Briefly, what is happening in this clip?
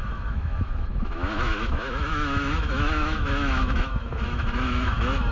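Yamaha two-stroke dirt bike engine running hard off-road.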